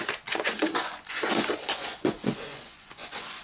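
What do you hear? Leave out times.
Plastic handling sounds from single-serve coffee pods and a Mind Reader Anchor plastic pod drawer: many sharp clicks and taps as pods are set into the drawer's slots, with short sliding scrapes as the drawer is pushed in and pulled out.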